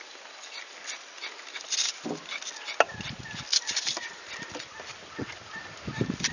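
Onion being sliced in the hand with a serrated kitchen knife: a run of crisp cutting clicks, with duller soft thuds as slices drop onto raw chicken pieces in a pot.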